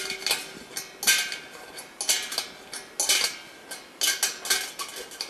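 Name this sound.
wrench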